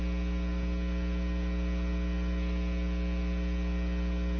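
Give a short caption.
Steady electrical mains hum with a stack of buzzing overtones, carried on the audio feed with nothing else over it.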